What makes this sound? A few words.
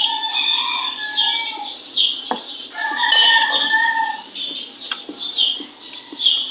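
birds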